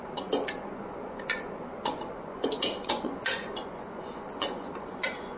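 A spoon clinking and scraping against stainless steel as curd is scooped from a steel bowl into a steel mixer-grinder jar: a dozen or so short, irregular clinks.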